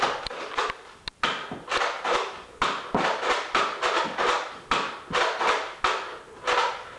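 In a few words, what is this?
toy blaster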